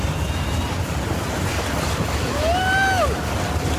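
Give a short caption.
Heavy wind buffeting a phone microphone on a moving roller coaster car, a steady low rumble.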